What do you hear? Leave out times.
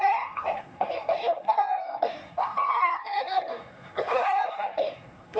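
Baby girl laughing hard in repeated high-pitched bouts and squeals with short breaths between, some ending in a long falling call; her parent puts it down to the cold of the ice cream she is biting.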